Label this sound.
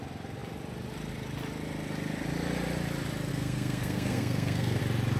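motorcycle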